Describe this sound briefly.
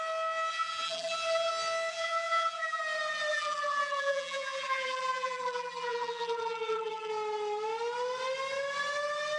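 Federal Signal 2001 electromechanical rotating tornado siren sounding its test tone.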